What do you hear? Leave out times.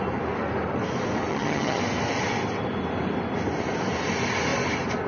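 A latex balloon being blown up by mouth.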